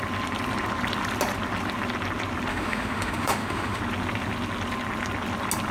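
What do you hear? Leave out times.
Clicks of buttons being pressed on a wall-mounted boiler room controller.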